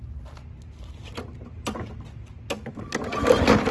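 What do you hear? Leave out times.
Primer bulb on a Briggs & Stratton 125cc push-mower engine pressed a few times with soft clicks.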